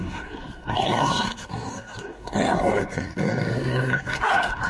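Cocker spaniel growling in several bursts while tussling with a person's hand, with one short, loud yap near the end.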